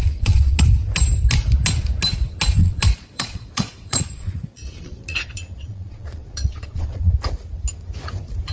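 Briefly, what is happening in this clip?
Metal tent pegs being driven with a hammer.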